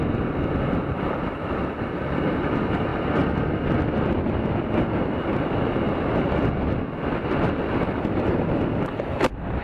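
A motorcycle running at road speed, its engine nearly buried under a steady rush of wind on the microphone and tyre noise. There is a short knock near the end.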